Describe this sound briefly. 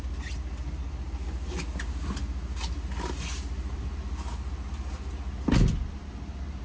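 Car engine idling with a steady low rumble, heard from inside the car.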